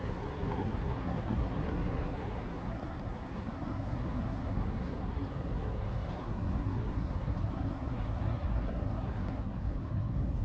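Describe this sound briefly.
Wind rushing over the microphone mixed with the low rumble of a moving SUV on a rough mountain road.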